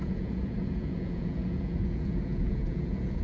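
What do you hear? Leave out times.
Cabin noise inside an Airbus A321 taxiing after landing: a steady low rumble from the engines and rolling wheels, with a faint steady whine above it.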